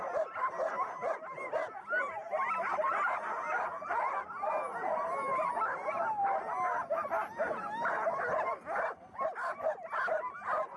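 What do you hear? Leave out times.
A team of harnessed sled dogs (huskies) barking, yipping and howling over one another without a break.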